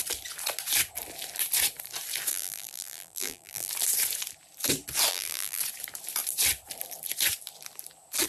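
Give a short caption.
Glossy slime being squeezed and stretched by hand, giving an irregular series of sharp crackling pops and clicks from trapped air.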